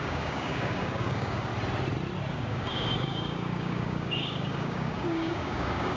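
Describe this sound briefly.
Busy city road traffic, with the low, steady hum of a heavy vehicle's engine running close by.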